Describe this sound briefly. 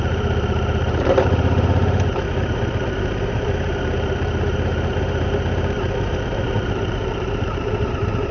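Honda Africa Twin's parallel-twin engine running while the bike is ridden, its revs rising and easing gently.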